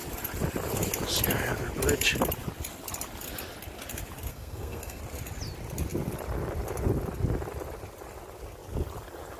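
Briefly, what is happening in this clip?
Outdoor ambience while riding a bicycle: wind rumbling on the microphone and the bike rolling over the road.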